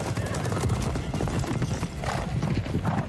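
Film soundtrack of horses galloping in a charge, a dense clatter of hooves with battle noise, coming in abruptly after a moment's silence and thinning out near the end.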